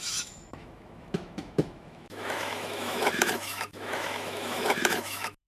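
Cardboard laptop box being handled and opened: a few light taps and knocks, then a continuous scraping and rustling as the lid or sleeve slides against the box. The sound cuts off suddenly near the end.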